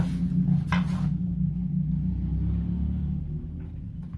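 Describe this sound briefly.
A small motor on a homemade drawing machine hums steadily, with a few short scrapes and knocks as the machine moves over the paper and board.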